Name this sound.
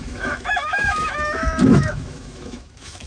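chicken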